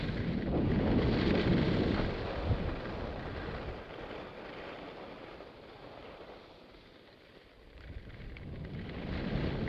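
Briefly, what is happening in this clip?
Wind rushing over a helmet camera's microphone while skiing downhill, mixed with the hiss and scrape of skis on firm, icy groomed snow.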